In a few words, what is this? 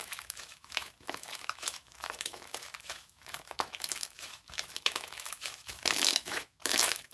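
slime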